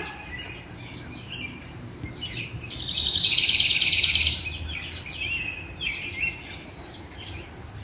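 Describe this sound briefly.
Sparrows chirping in the yard: scattered short high chirps.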